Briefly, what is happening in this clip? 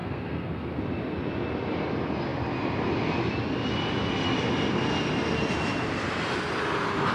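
Boeing 737 jet airliner taxiing, its turbofan engines running at low power with a steady rush and a faint high whine.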